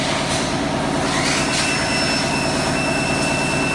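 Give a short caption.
CNC milling machine cutting a metal airsoft gearbox block under coolant spray: a loud, steady machine drone with hiss.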